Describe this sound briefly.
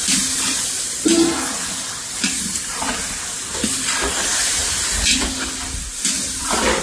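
Chicken frying in a pot, sizzling steadily, with several sharp clicks and knocks scattered through it.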